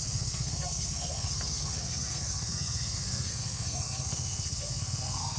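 Insects chirring steadily in a high band over a low, steady engine-like hum.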